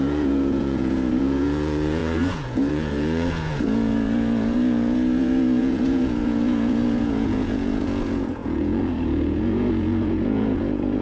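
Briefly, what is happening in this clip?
Dirt bike engine running at steady mid revs, its pitch wavering with the throttle.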